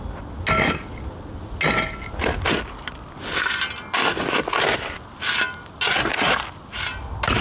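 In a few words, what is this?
pickaxe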